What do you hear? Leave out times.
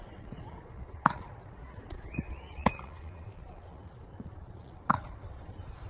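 Tennis rally.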